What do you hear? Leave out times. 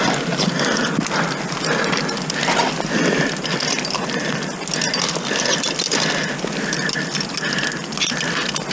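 Ice-climbing gear on waterfall ice: scattered sharp clicks and knocks of crampons and tools against the ice, with clothing rustling in between.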